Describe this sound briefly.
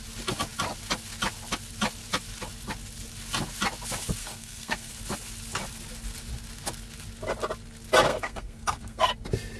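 Wooden chopsticks and a metal spatula tossing rice vermicelli in a wok, clicking and scraping against the pan in quick irregular taps.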